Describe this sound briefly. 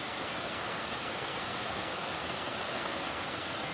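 Rocky mountain stream pouring over boulders in small cascades: a steady, unbroken rush of water.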